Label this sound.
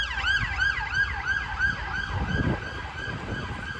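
siren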